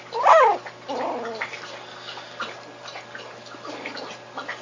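Jack Russell Terrier puppies play-fighting: a sharp yelp that rises and falls about half a second in, then a short wavering puppy growl, followed by faint scuffling clicks.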